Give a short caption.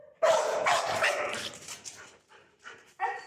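A dog play-barking in quick runs.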